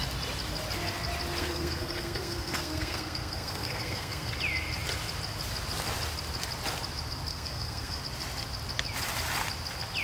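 A steady, high-pitched insect trill pulsing evenly throughout, with two short calls that fall in pitch, about four and a half and nine and a half seconds in.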